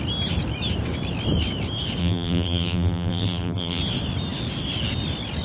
Island - Lake Jokulsárlon with floating icebergs and many seagulls around